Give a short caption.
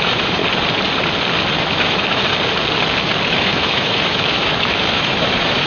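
Steady rushing hiss of river water flowing over rocks and gravel, even throughout, with no engine or voice over it.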